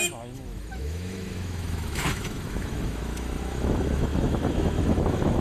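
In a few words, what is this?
car horn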